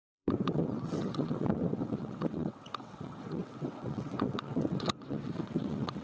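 Wind buffeting the microphone in irregular gusts, starting abruptly about half a second in, with scattered footfalls of runners' shoes on the asphalt road.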